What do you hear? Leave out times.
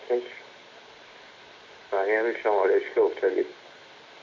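A recorded telephone voicemail played back: a man's voice through a narrow, tinny phone line, in several short phrases with pauses between, over a steady line hiss. The words are hard to make out.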